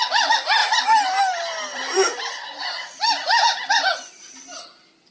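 Gibbons singing: quick runs of rising-and-falling whoops, about four or five a second, with a dog howling along in one long falling note about a second in. The calls fade out near the end.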